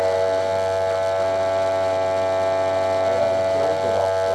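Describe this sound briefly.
Wahl electric hair clippers buzzing steadily, heard from right on the clipper body, as they cut short hair.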